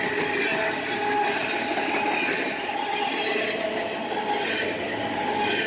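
Double-stack container well cars of a long freight train rolling past close by: a steady rumble and clatter of steel wheels on rail.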